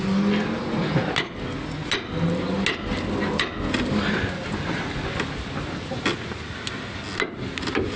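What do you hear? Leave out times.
A hammer strikes the rust-seized brake disc of a Renault Midlum lorry on its hub, sharp metal-on-metal blows to knock it loose. There are four evenly spaced blows.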